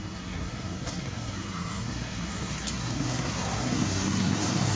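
Low rumble of a motor vehicle's engine running, growing louder about three seconds in, with a couple of faint clicks.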